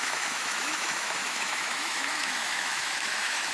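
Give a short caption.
Pumped well water gushing from a hose into a tub and splashing over its rim, a steady rushing splash. It is the discharge of a well pumping test running at about 4.5 cubic metres an hour.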